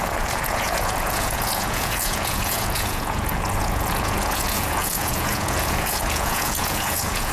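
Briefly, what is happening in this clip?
Thick cornflour-thickened sauce bubbling and popping at a hard boil in a pan.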